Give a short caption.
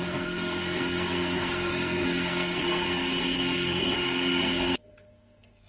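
Original Prusa i3 3D printer running mid-print: a steady whirr of its fans and stepper motors, with several steady tones over a hiss.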